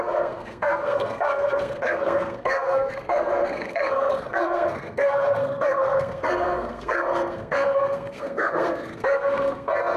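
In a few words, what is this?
dog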